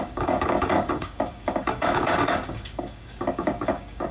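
Quick clusters of light taps and clicks from kitchen handling while a piece of walleye is dredged in flour on a plate. There are three bursts, near the start, around the middle and near the end.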